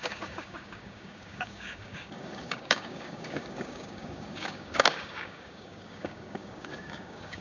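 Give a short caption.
Skateboard wheels rolling over smooth concrete, with several sharp wooden clacks of the board popping and landing during flatground tricks.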